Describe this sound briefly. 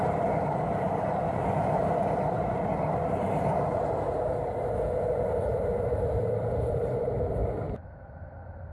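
Metro Blue Line light-rail train passing close by at speed: a loud, steady rush and rumble of steel wheels on rail.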